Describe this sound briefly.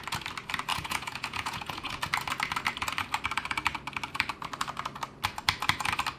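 Keychron K2 mechanical keyboard with Gateron Brown tactile switches being typed on.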